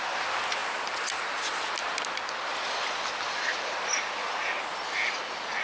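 Steady rush of flowing water in a waterway, with a few sharp clicks about a half to two seconds in. From about three and a half seconds in, a bird gives short calls repeated about twice a second.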